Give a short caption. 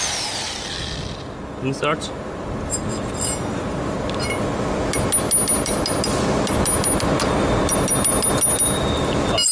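Angle grinder fitted with an 8mm dry-drilling bit running at full speed while the bit cuts into hard ceramic tile, a steady high whine with a pitched ringing through most of the cut.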